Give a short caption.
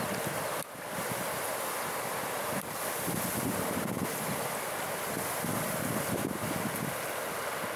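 Steady wind buffeting the microphone over water at the shoreline, broken by a few sharp clicks.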